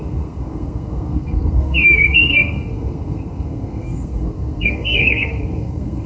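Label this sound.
bird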